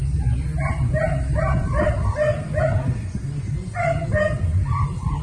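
A dog barking in quick runs of short, fairly high-pitched barks, about three a second, with a brief pause about three seconds in, over a steady low rumble.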